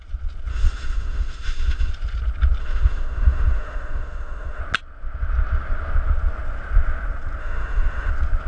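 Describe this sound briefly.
Mountain bike descending rocky singletrack: wind rumbling on the on-bike camera's microphone over the rattle of the bike and tyres on loose stones, with several sharp clicks and knocks from the bike hitting rocks.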